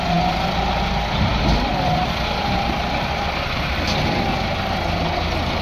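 Massey Ferguson 385 tractor's diesel engine running steadily, with a thin wavering whine over it.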